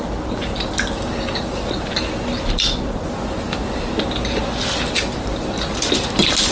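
Chewing and soft mouth smacks from a mouthful of corn rice eaten by hand, with a few scattered small clicks, the sharpest about two and a half seconds in.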